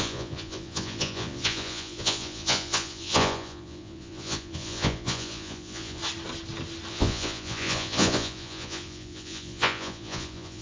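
A stapled cardboard box being pried open by hand: a run of clicks, scrapes and rustles as the flaps are worked against the staples, with louder snaps about three and a half seconds in, near the middle and just before the end. A faint steady hum runs underneath.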